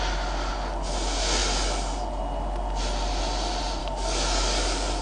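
A man breathing through his nose, a few slow breaths about every second and a half, picked up close on a clip-on lapel mic over a low steady hum.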